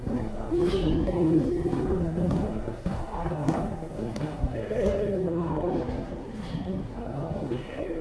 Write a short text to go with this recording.
soundinstallation inside the museum staitcase during the beuys exhibition - here beuys - ja ja ne ne recording plus steps of visitors, soundmap d - social ambiences, topographic field recordings, art spaces